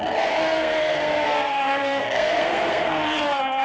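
A man's loud scream: one long yell held on a steady pitch that starts abruptly and lasts about four seconds.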